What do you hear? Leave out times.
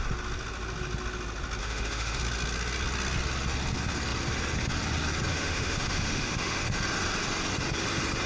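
Dense city traffic heard from among it on a bicycle: truck, van and motorcycle engines running and idling close by over a steady rushing noise, with a few short knocks.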